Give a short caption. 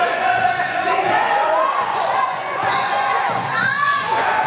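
Basketball dribbled on a hardwood gym floor, with sneakers squeaking and players' voices calling out, echoing in a large hall.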